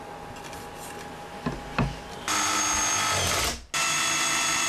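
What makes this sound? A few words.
power drill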